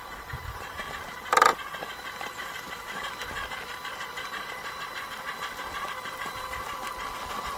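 Electric motor and gearbox of an RC crawler truck whining steadily as it drives down a rocky dirt trail, growing a little louder toward the end as it comes closer. A brief sharp sound about a second in.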